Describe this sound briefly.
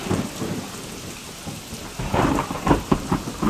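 Thunderstorm with heavy rain.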